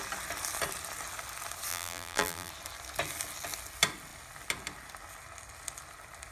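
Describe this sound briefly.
Black beans, onions, red peppers and sweet corn sizzling in a stainless steel pot while being stirred. Frequent clicks and scrapes of the utensil against the pot sit over a steady sizzle.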